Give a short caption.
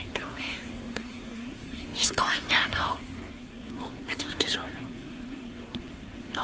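A boy whispering close to the phone's microphone, in short hissy phrases, over a steady low hum.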